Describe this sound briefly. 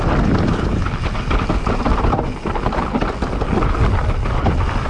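Transition Spire 29er mountain bike descending a dry, loose trail: steady tyre noise over dirt and stones with frequent clicks and rattles from the bike, and heavy wind noise on the microphone.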